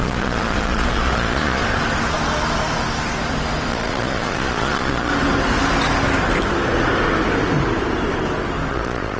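Steady road traffic noise: a continuous even rumble of vehicles passing on the street.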